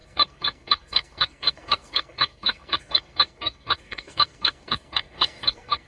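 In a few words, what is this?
timer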